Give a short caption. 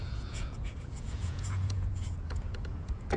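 Handling noise: light clicks and rubbing.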